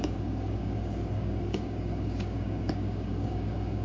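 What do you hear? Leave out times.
Trading cards being flicked through one at a time: a few short, light clicks, three of them plain, over a steady low hum.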